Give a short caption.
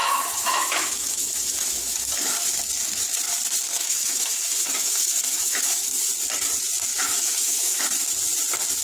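Chopped vegetables (carrot, beans, cauliflower, capsicum) sizzling steadily in hot vegetable oil in a non-stick kadai. A wooden spatula scrapes and taps against the pan now and then as they are stirred.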